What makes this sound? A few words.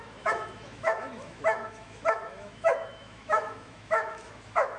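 dog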